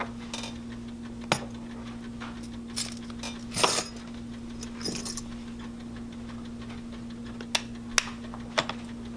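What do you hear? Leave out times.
Rinsed metal dental instruments clinking and rattling as they are tipped from the ultrasonic cleaner's basket onto a towel and arranged by hand: irregular light clinks and clicks, a few louder ones, over a steady low hum.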